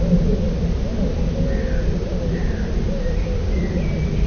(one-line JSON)
{"title": "Warburg Nature Reserve, Swyncombe, Oxfordshire, UK - 10 miles North of my home", "date": "2014-04-28 17:00:00", "description": "Listening for 48 minutes in the forest exactly 10 miles due North of my house, for a friend's project, writing about what I heard as I sat there. The long rhythm of planes passing, the bustle of pheasants, the density of the air on a damp spring day with sunlight in the woods.", "latitude": "51.58", "longitude": "-0.97", "altitude": "127", "timezone": "Europe/London"}